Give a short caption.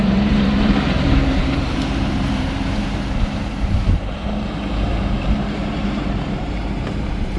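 A small motorboat's engine running under way, with rushing wind and water.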